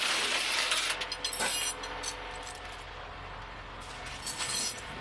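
Flatbed rollback tow truck running with its tilted steel bed being worked, giving a steady mechanical hum with a hiss at first and a few sharp metal clanks about a second in.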